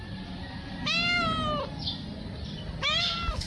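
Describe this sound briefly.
Stray tabby cat meowing repeatedly for food.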